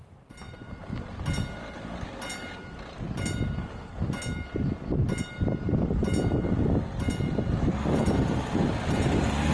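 Level crossing warning bell striking about once a second, nine strokes, the warning that the barriers are about to close for an approaching train. Cars drive over the crossing under it, and the traffic noise grows louder as a car passes close near the end.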